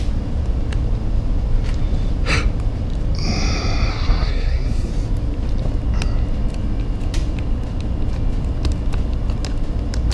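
Light clicks and taps of plastic drive-shaft parts being handled and fitted into an RC crawler's chassis, over a steady low hum. About three and a half seconds in there is a hissing sound lasting over a second.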